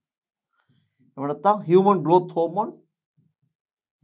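A man speaking Sinhala briefly, starting about a second in and lasting about a second and a half.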